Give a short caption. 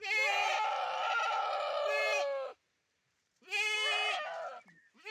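Goats bleating.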